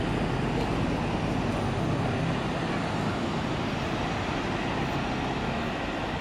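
Steady outdoor background noise, a low rumble and hiss with no distinct event.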